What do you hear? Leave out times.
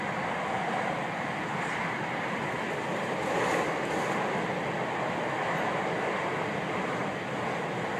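Cabin running noise of a JR West 521 series electric train on the move, heard inside the passenger car.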